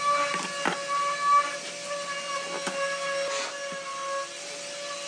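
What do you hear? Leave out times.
A steady machine hum with a whine, as from an electric motor running, broken by a few sharp clicks and knocks as tools and wood are handled.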